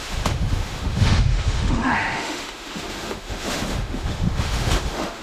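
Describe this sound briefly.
Plastic garbage bags rustling and crinkling in irregular crackles as a gloved hand shoves them aside and digs through the rubbish, with wind rumbling on the microphone.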